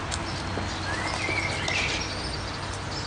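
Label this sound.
outdoor ambience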